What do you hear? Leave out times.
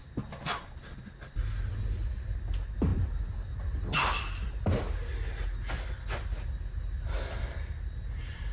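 Dull knocks of hands and feet on a padded gym mat as a gymnast comes down from a wall handstand.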